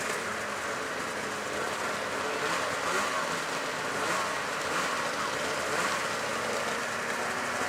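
Race snowmobile engines idling steadily, an even mechanical drone with no revving.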